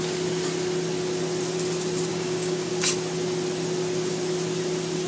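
Scissors snipping paper: one short, sharp snip about two and a half seconds in and a couple of softer ones near the end, over a faint steady hum.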